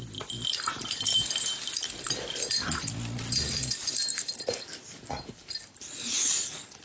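A boxer and another dog play-wrestling on a bed: low growling in two stretches of about a second each, with collar tags jingling and bedding rustling.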